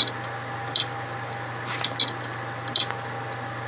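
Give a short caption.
Wooden grasshopper escapement clock ticking.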